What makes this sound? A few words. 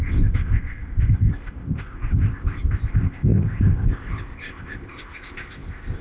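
geese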